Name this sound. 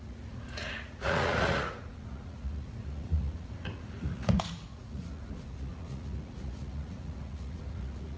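plastic handling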